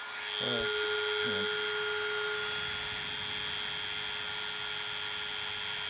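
Low-powered rotary tool with a diamond cutting disc running with a steady whine, grinding into the edge of a wetted pane of toughened glass. The sound grows louder about half a second in and then holds steady.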